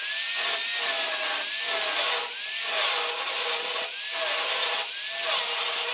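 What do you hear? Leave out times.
Angle grinder with a stainless-rated wheel grinding the heads off rusted truck-bed bolts: a harsh grinding hiss, the motor's whine sagging under load and climbing back again and again.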